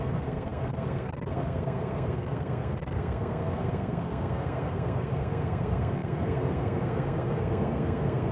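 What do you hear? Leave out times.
Kenworth W900L semi truck heard from inside the cab while driving: a steady engine drone with road noise that holds an even level throughout.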